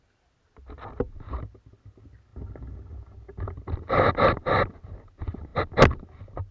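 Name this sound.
kayak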